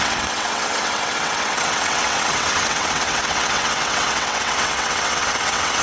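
DeWalt SDS rotary hammer drilling a 12 mm hole into concrete with a Bosch Expert hammer bit, a steady hammering drone with a hiss on top.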